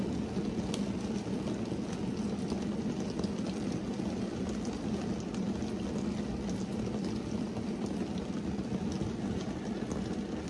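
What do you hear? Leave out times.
Steady rain falling on a car's windshield and roof, heard from inside the car: a dense, even patter over a low rumble, with now and then the sharper tick of a single drop.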